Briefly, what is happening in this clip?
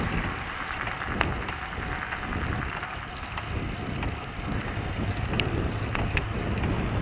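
Wind noise and road rumble on a bicycle-mounted camera while riding in traffic, with a few sharp clicks.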